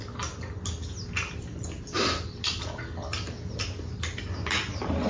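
Two people eating tteokbokki rice cakes: chewing, with irregular wet mouth clicks and smacks, the loudest about two and four and a half seconds in.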